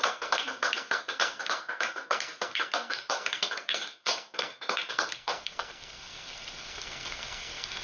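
A few people clapping in applause for about six seconds, then steady rain falling.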